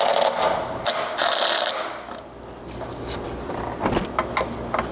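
Cordless power driver with a 3/16 hex bit running in three short bursts, with a rapid clicking rattle, as it drives 5/16 button-head bolts tight into the steel slider and skid plate.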